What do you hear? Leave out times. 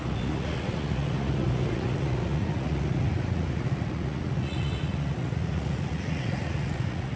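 Steady rumble of street traffic, motorbikes and cars running past at close range.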